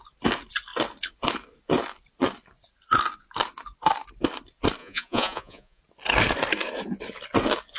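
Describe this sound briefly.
Close-miked crunching and chewing of a block of frozen passion-fruit ice.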